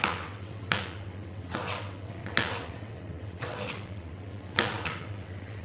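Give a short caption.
Kitchen knife chopping capsicum on a cutting board.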